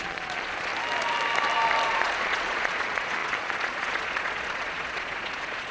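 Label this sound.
crowd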